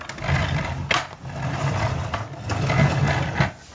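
Battery-powered toy Jeep running: a buzzing mechanical whirr with plastic rattle that dips briefly about a second in and stops near the end, with a sharp click twice.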